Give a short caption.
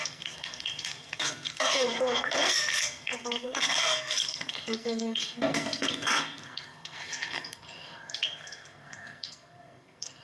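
A metal utensil clinking and scraping against a steel kadai as coriander-leaf fritters are turned and lifted out of hot frying oil, with the oil sizzling.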